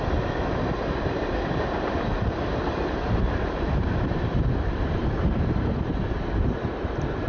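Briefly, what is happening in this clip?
Freight cars of a CSX manifest train rolling past.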